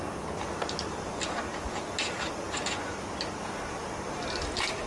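A koala's claws scratching and clicking on tree bark and a metal fence as it climbs and reaches across: irregular short, sharp scratches over a steady hiss, the loudest a little before the end.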